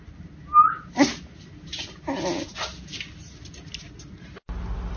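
A person whistles a short rising note, and a puppy answers with two short whimpering yelps, about a second and about two and a half seconds in, followed by a few light clicks. Near the end the sound cuts off abruptly into a steady low hum.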